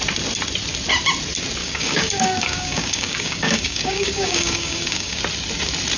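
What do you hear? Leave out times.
Meat, sausages and vegetables sizzling over charcoal on a small tabletop grill, a steady hiss broken by several sharp clicks and crackles as metal tongs turn the food on the wire grate.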